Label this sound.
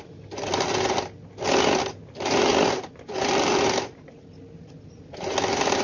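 sewing machine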